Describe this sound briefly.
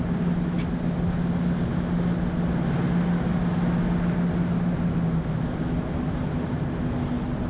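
A 200 hp Mercury outboard pushing a Cobia 237 center console at a steady cruise, with wind and water rushing past the hull.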